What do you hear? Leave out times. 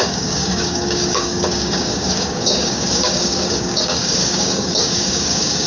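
Egg fried rice being stir-fried in a wok: steady sizzling, with frequent short clicks of the metal ladle striking and scraping the wok, over a steady low hum.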